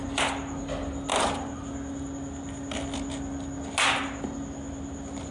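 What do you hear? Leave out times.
Knife cutting through a head of cabbage onto a plastic tray: about half a dozen sharp cuts at irregular intervals, over a steady hum.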